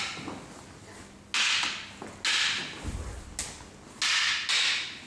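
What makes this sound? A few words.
sticks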